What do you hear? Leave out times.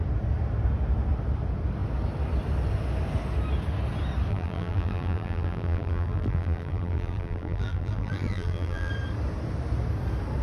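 A loaded coal train of freight cars rolling past on an elevated track, a steady rumble, mixed with street traffic.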